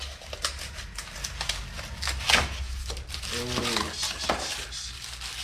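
Plastic packaging crinkling and rustling as a new tool's parts are unwrapped by hand, quieter near the end. A brief hum of a voice about three and a half seconds in.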